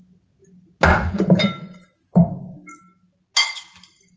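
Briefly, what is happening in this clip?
A spoon clinking and knocking against glass food-storage containers on a wooden board as scoops of salad are dropped in.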